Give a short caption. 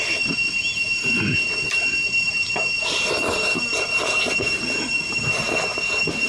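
Mouth sounds of a man eating rice by hand: chewing and lip smacks, with a few sharp clicks, over a steady high-pitched whine.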